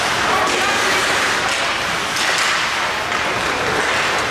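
Ice hockey game sounds in a rink: a steady wash of arena noise, with skate blades scraping the ice and short sharp clicks from sticks and puck now and then.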